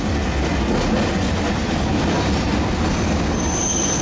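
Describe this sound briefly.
Tosa Electric Railway streetcar running along street track, heard from inside the cab: a steady rumble from the running gear and wheels on the rails.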